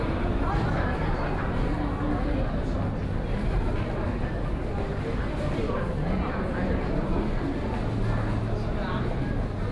Walking in the station, Exit of the station, A beggar is singing, Binaural recording, Zoom H6+ Soundman OKM II
Jing'an, Shanghai, China, 23 November 2013